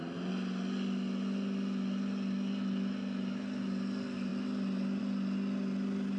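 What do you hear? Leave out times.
Street diesel class pulling truck's diesel engine under full load during a pull.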